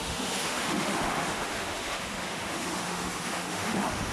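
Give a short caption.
Small sea waves washing against the rocks of a breakwater, with wind buffeting the microphone.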